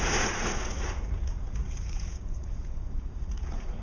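Crinkling rustle of packaging being handled, loudest in about the first second, then dying down to faint handling rustles.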